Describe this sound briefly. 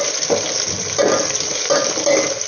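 Chopped onions sizzling in hot oil in an aluminium pot, with a metal spatula scraping and clicking against the pot as they are stirred.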